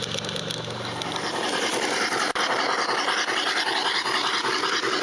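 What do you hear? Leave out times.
Large-scale garden railway model trains rolling past close by: a steady fast clatter of wheels running over the track.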